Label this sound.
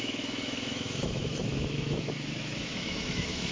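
engine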